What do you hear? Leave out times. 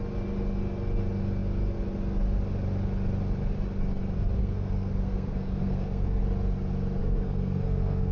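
1973 VW Type 2 (T2) Devon camper van on the move, its freshly rebuilt air-cooled flat-four engine running at a steady, even pitch.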